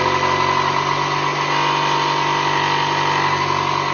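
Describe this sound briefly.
Makita 4329 orbital-action jigsaw running steadily, its blade cutting through a solid wood worktop.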